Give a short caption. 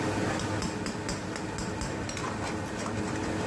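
Metal ladle clanking and scraping against a steel karahi wok as chicken and tomatoes are stirred, with frequent irregular clinks over the steady sizzle of the frying.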